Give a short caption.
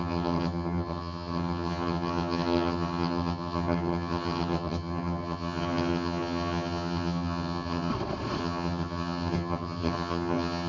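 A rig drawn by a dog team moving along the trail, making a steady rushing, scraping noise, with wind on the microphone.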